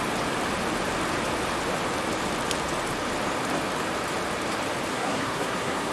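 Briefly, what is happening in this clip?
Steady hiss of rain falling, with scattered faint ticks of drops.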